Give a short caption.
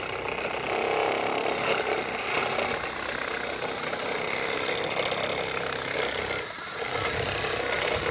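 Radio-controlled Hanomag wheel loader model running: an engine-like drone under a steady hiss.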